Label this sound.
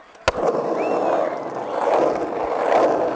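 skateboard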